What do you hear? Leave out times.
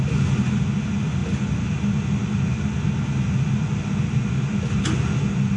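Gas-fired boiler in its ignition cycle: a steady low hum with a few faint spark clicks while the burner is slow to light. The owner takes the long sparking for a failing ignition module or a dirty flame sensor.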